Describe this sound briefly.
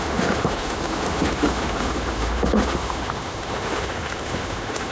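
Cooking sounds from a cast-iron pot of beef stew over a wood fire.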